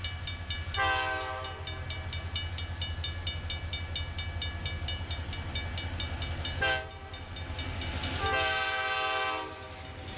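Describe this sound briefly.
Diesel locomotive passing close, its engine running low and steady while its air horn sounds three blasts: two short ones.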